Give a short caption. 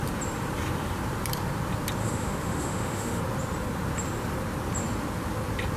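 Outdoor ambience.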